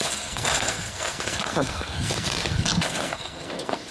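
Scattered clicks and knocks of people climbing over a chain-link fence and a metal farm gate, with footsteps on dry, stony ground.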